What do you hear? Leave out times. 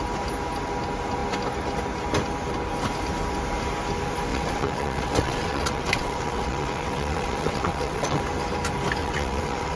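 Desktop printer running through a print job.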